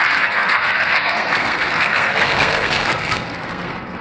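Jet engine noise from Blue Angels F/A-18 Hornets passing overhead, a loud rushing sound that falls away about three and a half seconds in as the jets move off.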